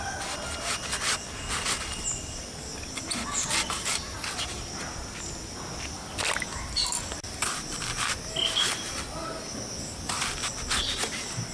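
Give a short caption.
Bitter gourd being sliced into strips on a bonti's iron blade: faint, scattered crisp cuts and clicks.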